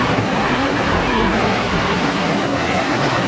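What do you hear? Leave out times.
Steady, even wash of ocean surf.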